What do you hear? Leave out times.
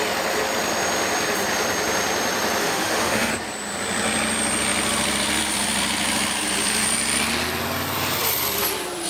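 Trial truck's engine running hard and revving up and down as it climbs and tilts on a muddy slope, with a high whistle above the engine note.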